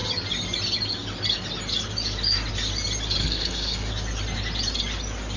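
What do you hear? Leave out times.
Small aviary birds chirping over and over in short, high notes, with a few brief bursts of wing fluttering.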